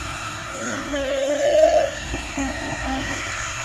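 Electric hair trimmer buzzing steadily as it cleans up the hairline behind a small boy's ear. A voice makes a long wordless rising note about a second in and a shorter one near the end.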